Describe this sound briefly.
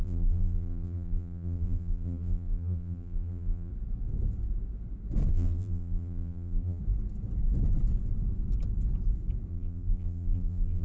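Vehicle driving on a concrete road: steady low rumble of engine and tyres, with a few knocks over the slab joints.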